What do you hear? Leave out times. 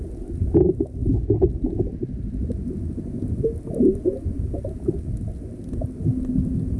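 Muffled underwater rumble of water moving around a camera's waterproof housing while snorkeling.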